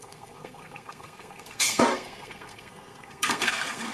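Metal ladle clattering against a cooking pot of boiling water with rice in it, over a low steady simmer. There are two loud knocks, a short ringing one about one and a half seconds in and a longer clatter near the end.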